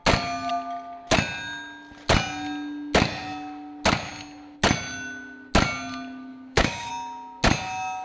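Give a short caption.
Black-powder guns firing at steel targets. First comes a quick run of lever-action rifle shots, each answered by the ring of a struck steel plate. After a pause come several heavier blasts from a side-by-side shotgun with no ringing.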